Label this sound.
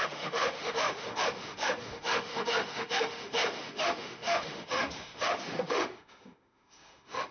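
hand saw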